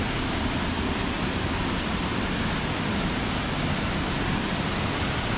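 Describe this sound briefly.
Waterfall falling in four strands over a rock ledge into a plunge pool: a steady rush of falling and splashing water.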